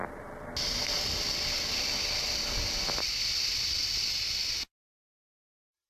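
Steady static-like hiss that grows louder about half a second in, with a couple of faint clicks. It cuts off abruptly about four and a half seconds in, leaving dead silence.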